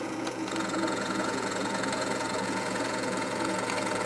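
Drill press running with a steady hum as its bit bores a rung mortise into a wooden chair leg.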